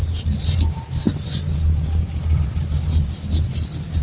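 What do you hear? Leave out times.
Pastel stick scratching across paper in short repeated strokes, with a couple of light knocks, over a low steady hum.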